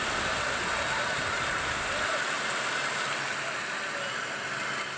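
Beach ambience: a steady rushing noise of surf and wind, with the low rumble easing off about two seconds in.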